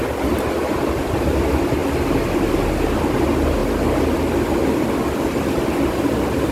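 Steady rushing background noise with a low hum underneath, even throughout.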